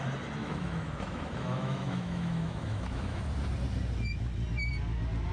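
Ford Fiesta ST rallycross car engine blipping as the car rolls up to the start grid, then idling close by with a deep, pulsing rumble from about three seconds in. Two short high beeps sound about four and five seconds in.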